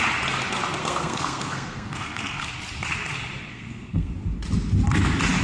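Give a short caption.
Hall ambience between volleyball rallies: scattered taps and thuds of a volleyball and players' feet on the wooden court floor. It grows busier.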